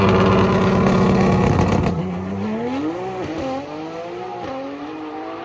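Race car engine at a drag race: it revs up sharply, holds high revs loudly for about two seconds, then pulls away with the pitch climbing in steps through several gear changes while the sound fades.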